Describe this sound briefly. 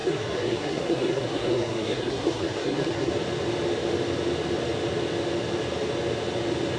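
Steady whirring hum of a motor-driven fan running without change.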